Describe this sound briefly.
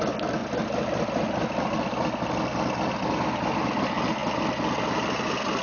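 2007 Harley-Davidson Dyna Street Bob's 103-cubic-inch Twin Cam V-twin with aftermarket cams, idling steadily.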